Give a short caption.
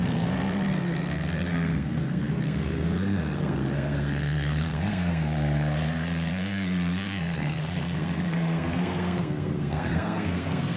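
Several motocross dirt bike engines running on the track, their pitch rising and falling continuously as they rev and back off.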